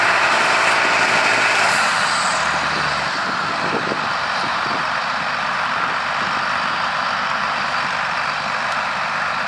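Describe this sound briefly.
John Deere 8400T tracked tractor's diesel engine working under load in deep mud.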